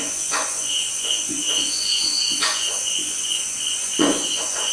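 Steady high-pitched insect chirping, about four pulses a second, with a few faint scratching strokes of a marker writing on a whiteboard.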